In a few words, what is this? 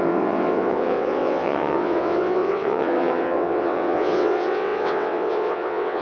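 racing motorcycle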